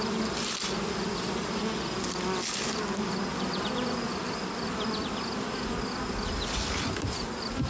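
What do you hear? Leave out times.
Honeybees buzzing around an opened hive, a steady hum, with a few sharp knocks as the wooden hive parts and frame are handled.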